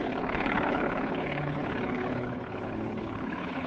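Helicopter engine and rotor running steadily as the helicopter flies off.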